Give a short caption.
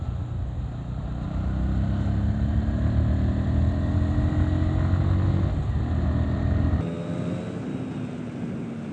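Motorcycle engine running while riding, heard with heavy wind rumble on the microphone, its note rising gently as it gathers speed.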